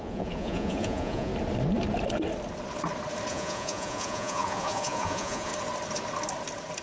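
Underwater water sound: a steady watery wash with gurgling and scattered faint clicks.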